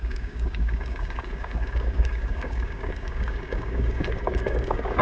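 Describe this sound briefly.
Muffled underwater sound through an action camera's waterproof housing.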